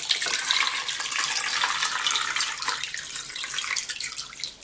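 Water pouring from a glass jug into a stainless steel pot of chicken pieces, splashing steadily as the pot is filled, then thinning out toward the end.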